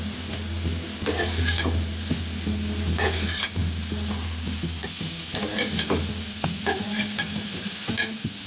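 A spatula stirring and scraping boiled cauliflower florets as they fry in a little mustard oil in a frying pan, in irregular clinks and scrapes. A low steady hum runs underneath and stops about five seconds in.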